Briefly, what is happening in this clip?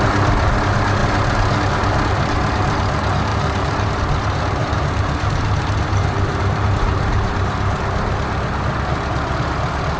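Scania V8 truck engine running at low revs as the tractor unit rolls slowly past, a steady deep engine note throughout.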